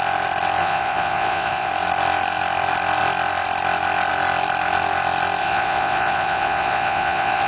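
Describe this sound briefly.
Black Cat 12 V DC mini air compressor (tyre inflator) running steadily, pumping air into a car tyre as the pressure climbs through the mid-20s PSI toward its set 39 PSI auto-cut-off.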